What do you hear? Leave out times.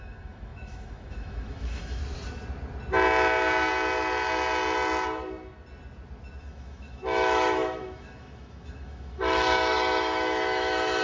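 Diesel freight locomotive horn blowing for a grade crossing.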